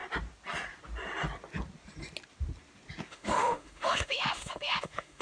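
A girl's breathy whispering and breathing close to the phone's microphone, in short irregular puffs, the loudest about two-thirds of the way through, with a few low bumps from the phone being handled.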